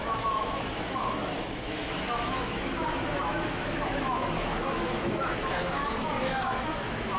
indoor markets
Binaural recordings
Sony PCM D100+ Soundman OKM II